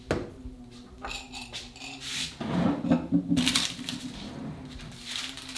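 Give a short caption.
Kitchen handling sounds: light knocks as a phone is laid on a stone worktop.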